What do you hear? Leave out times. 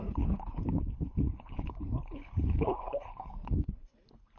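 Muffled rushing water and knocks picked up by a submerged action camera as it moves through the water.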